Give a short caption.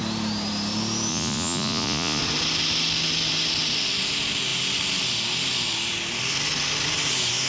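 Light super stock pulling tractor's turbocharged engine running at full throttle under load on a pull.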